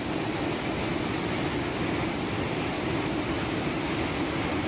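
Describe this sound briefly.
Canal water pouring over a drop and churning into white foam: a steady, loud rushing.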